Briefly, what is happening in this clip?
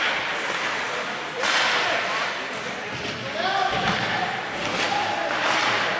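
Ice hockey rink sounds.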